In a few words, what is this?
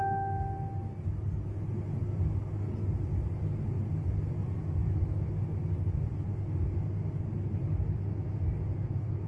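chime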